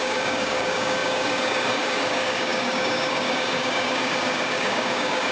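KTT through train's double-deck coaches running past at speed: a loud, steady rush of wheels on rail with a steady tone underneath.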